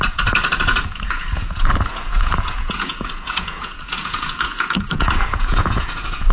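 Paintball markers firing on the field: rapid strings of sharp pops, thickest in the first second, with single pops scattered after and one sharp crack about five seconds in.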